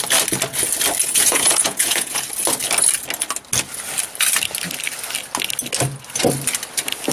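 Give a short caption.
Quick small metallic clicks and rattles from a metal lever door handle and its lock being worked as a door is opened.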